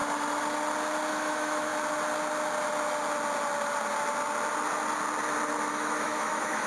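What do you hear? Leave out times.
Tracked dozer's engine running steadily while the machine tracks and turns in place.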